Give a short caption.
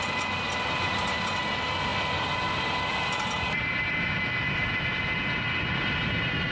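Tractor and Grimme potato planter running in the field: a loud, steady mechanical drone with rattling and a high whine. The sound changes abruptly a few times, with two brief dropouts, where the footage is cut.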